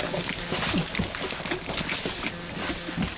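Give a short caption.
A litter of four-week-old bullmastiff puppies eating soft puppy food together from a steel bowl: wet smacking and many small clicks, with short low grunts.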